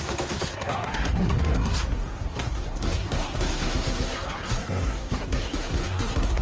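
Dense, rapid gunfire from a war-film battle scene, with a belt-fed machine gun firing. A deep low rumble comes in under the shots about half a second in.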